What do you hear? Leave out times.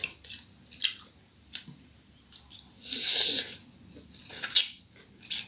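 A metal spoon clinks and scrapes against a bowl of fried instant noodles in many sharp taps, mixed with close-up mouth sounds of eating, including several longer noisy bursts.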